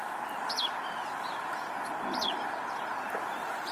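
Outdoor ambience with a steady background hiss and three short, high, falling bird chirps spaced about a second and a half apart.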